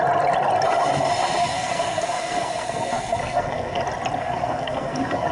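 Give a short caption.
Scuba regulator breathing heard underwater.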